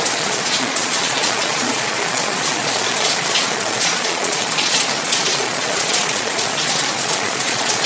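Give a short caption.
Steady rain falling on an empty street: a constant hiss with many sharp individual drops and drips ticking on hard surfaces. The drops come more often in the later part.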